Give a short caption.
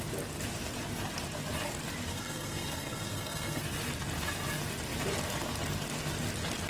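Shredded cabbage and fried fish head cooking in a steel kadai, a faint steady sizzle.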